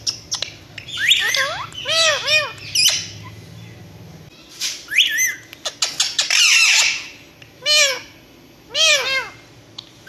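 Indian ringneck parakeets calling: short squawks that rise and fall in pitch, coming in groups of two or three, with one harsher, rasping call a little past the middle.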